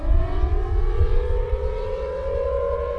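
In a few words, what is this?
tornado siren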